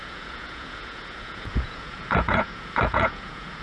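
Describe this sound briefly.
A small creek waterfall rushing steadily. Over it, a DSLR camera shutter fires in quick bursts.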